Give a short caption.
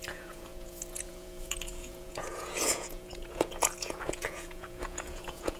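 Someone eating: a metal spoon tapping and scraping in a wooden bowl of curry, heard as scattered short clicks, along with chewing and a few longer noisy stretches.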